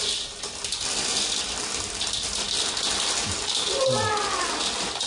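Dried popcorn kernels poured from a bag into a hot aluminium wok, many small clicks as they land on the metal over a steady sizzle of melted fat.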